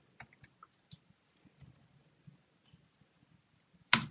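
Computer keyboard keys clicking faintly and sparsely as a path is typed, then one sharp, much louder click a little over three and a half seconds in, with a fainter click just after.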